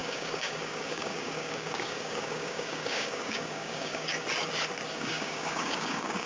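Steady hiss of an oxyhydrogen (HHO) torch flame fed by an electrolysis cell, over a faint steady hum, with a few sharp clicks scattered through it.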